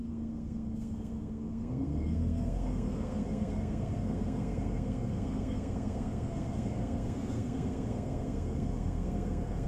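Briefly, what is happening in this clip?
Scania Omnicity diesel city bus heard from inside the passenger cabin.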